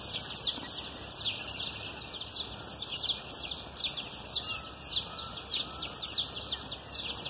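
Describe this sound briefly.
Evening outdoor chorus of high, rapid chirping and a steady chirring, of small wild creatures such as insects and birds, running on without a break. The grazing tapirs themselves make no sound that can be picked out.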